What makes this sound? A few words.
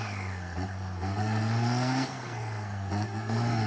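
engine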